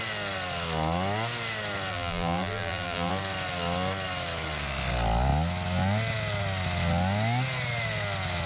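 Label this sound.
scooter engine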